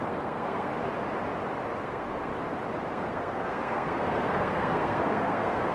Tintagel, UK - Bossiney beach
Sitting on the beach with a Tascam DR40x. Busy doin' nuffin!